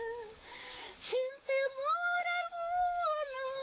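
An elderly woman singing a hymn unaccompanied, holding long notes: a held note ends about half a second in, and after a short pause she takes up a higher note that rises, holds and falls. Insects chirp in fast, high-pitched pulses behind her, strongest in the first second.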